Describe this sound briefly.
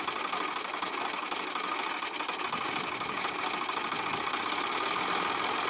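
CHAMP YTO454 tractor's diesel engine working hard as the bogged tractor tries to climb out of deep mud, its rear wheels spinning.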